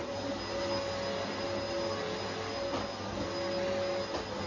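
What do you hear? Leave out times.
Dyson DC04 upright vacuum cleaner running on carpet, a steady motor drone with a hum of several steady tones.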